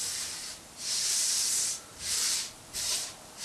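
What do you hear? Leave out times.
Hands rubbing and sweeping crushed, crumbly powder across a smooth countertop: a run of about five gritty swishes.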